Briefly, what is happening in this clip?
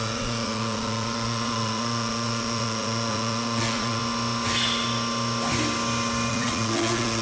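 Thermoforming machine running with a steady electrical hum.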